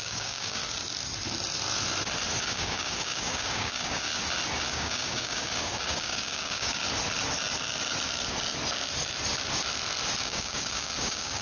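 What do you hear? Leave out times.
MIG welding on steel plate.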